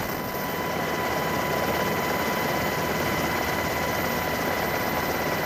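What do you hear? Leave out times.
Sikorsky MH-60T Jayhawk helicopter in flight, heard from its open cabin door: steady high turbine and gearbox whine over rotor hum.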